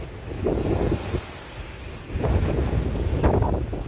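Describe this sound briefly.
Small wind-driven waves breaking and washing onto a pebbly river shore, one splash after another, under heavy wind rumbling on the microphone.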